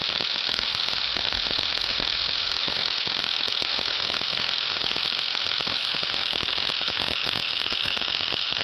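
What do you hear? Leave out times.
Postwar Lionel 6110 toy steam locomotive's electric motor and gears running, a loud steady whir with rapid clicking.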